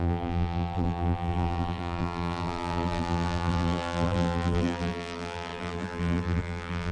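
52cc Taurus two-stroke gas engine of a radio-control Extra 330L in flight, its pitch rising and falling with throttle. The pilot hears a flaw in the mid-range and puts it down to a rich carburettor that needs the low end leaned.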